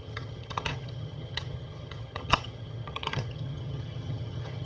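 Close-up crunching of teeth biting into a hard, dry, powdery chunk of dried paste: sharp, irregular crackles, the loudest about halfway and a quick run of crunches a little after three seconds. A steady low hum runs underneath.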